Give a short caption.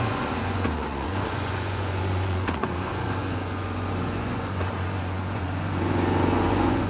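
BMW R1200GS 1170 cc flat-twin engine through its stock exhaust, heard from the rider's seat, accelerating hard and easing off again several times, its pitch climbing and dropping with each pull.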